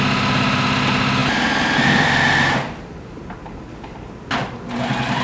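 Electric sewing machine stitching at a steady speed, stopping about two and a half seconds in. A click follows a couple of seconds later, and the machine runs again near the end.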